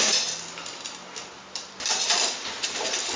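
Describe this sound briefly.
Fabric-covered kite wing frame being handled and fitted: scattered light clicks and knocks from the spars, with stretches of rustling fabric.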